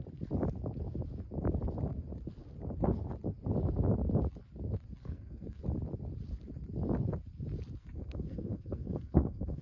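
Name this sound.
footsteps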